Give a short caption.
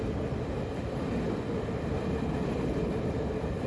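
Taiwan Railways E400 electric locomotive and its string of passenger coaches passing through a station without stopping.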